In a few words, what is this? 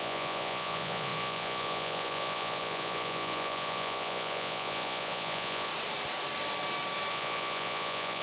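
vacuum cleaner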